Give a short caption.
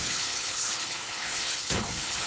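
Chicken and vegetables sizzling in a hot steel wok while being stirred with a wooden spatula.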